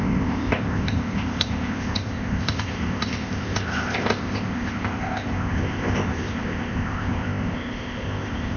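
Steady low hum of a running engine, with scattered sharp metallic clinks over it from steel rebar being handled. The hum cuts off suddenly near the end, giving way to a noisier outdoor background.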